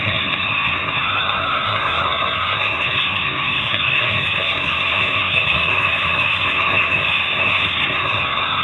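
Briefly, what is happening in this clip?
Sport motorcycle engine running hard at high revs, heard from the bike's onboard camera under heavy wind rush.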